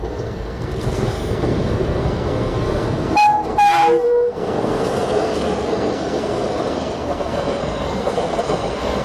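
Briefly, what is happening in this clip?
KiwiRail diesel-hauled trains passing close by: locomotive engines running under load, and wagons and carriages rumbling and clattering over the rails.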